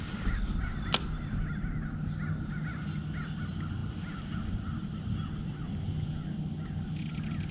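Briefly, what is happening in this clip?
Birds calling over and over.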